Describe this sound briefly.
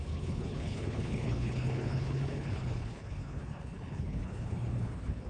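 Road traffic.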